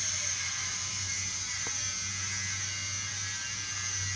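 Thin plastic bag rustling steadily as a cat squirms with its head inside it, over a low hum.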